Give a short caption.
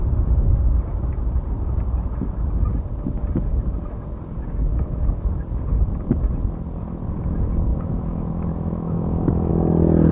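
Wind rumbling on the microphone of a camera carried on a bicycle along a road.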